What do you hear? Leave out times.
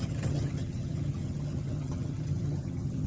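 A vehicle's engine drones steadily, heard from inside the cab while driving.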